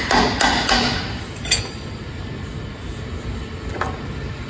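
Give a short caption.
Ball-peen hammer tapping on the steel lift arm of an Allis-Chalmers tractor's three-point hitch, nudging it to line up the pin hole for the lift linkage.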